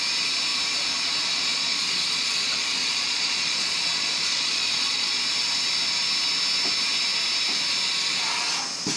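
Steady hiss of compressed air with a thin high tone from a Haas VF-0E CNC vertical machining center during a tool change, ending with a knock near the end.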